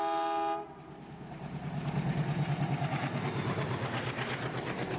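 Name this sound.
train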